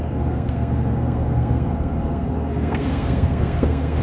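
Steady low hum of room background noise, with a faint sharp click about three seconds in.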